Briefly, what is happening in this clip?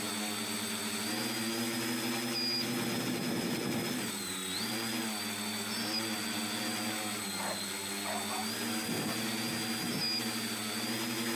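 Tricopter's three electric motors and propellers buzzing in flight, heard up close from the phone mounted on the frame.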